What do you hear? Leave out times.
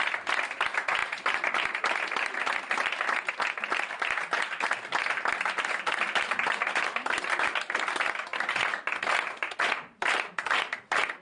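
Theatre audience applauding a curtain call.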